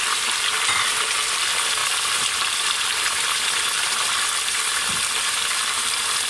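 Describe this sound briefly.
Raw beef pieces sizzling steadily in hot oil with lightly browned onions in a pressure cooker.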